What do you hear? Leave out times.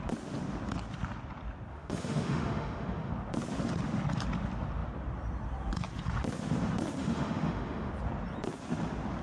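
Aerial fireworks display: shells bursting overhead in a rapid, irregular string of sharp bangs, dozens in all, over continuous background noise between them.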